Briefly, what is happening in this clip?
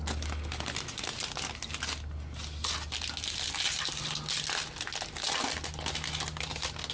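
Foil wrapper of a 2013 Topps baseball card pack crinkling and tearing as it is pulled open by hand.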